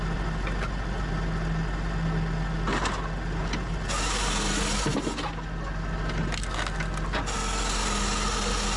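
Pilkemaster firewood processor running with a steady drone. Its saw cuts through a log twice, about halfway through and again near the end, amid knocks and cracks as wood is split and the pieces tumble down the chute.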